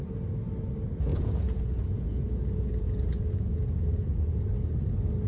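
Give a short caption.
Airbus A319 cabin noise on landing: steady jet engine and airflow noise with a faint steady hum.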